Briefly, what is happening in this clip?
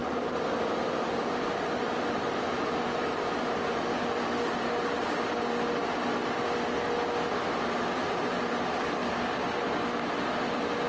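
Monarch 10EE precision lathe running under power: a steady mechanical whir with a faint steady hum.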